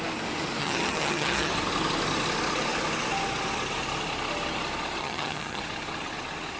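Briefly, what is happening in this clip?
Double-decker bus engine running close by.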